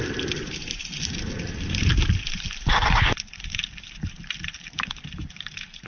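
Underwater sound through a diving action camera: low water rumble and movement, a loud short rush of water about three seconds in, then quieter with scattered crackling clicks.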